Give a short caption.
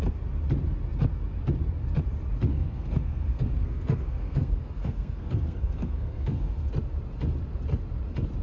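Car windshield wipers sweeping a snowy windshield.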